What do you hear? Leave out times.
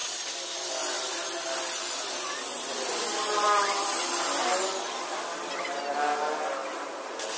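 Electric rotary car polisher running, its motor whine wavering up and down in pitch as the pad works over the paint. The sound changes abruptly several times and is loudest in the later part.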